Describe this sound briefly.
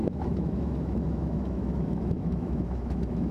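1955 Nash Metropolitan convertible driving at speed with the top down: its small Austin four-cylinder engine runs steadily under wind and road noise.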